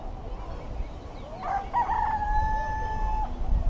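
A rooster crowing once: a rising start, then one long held note of about two seconds, beginning about one and a half seconds in. A low rumble runs underneath.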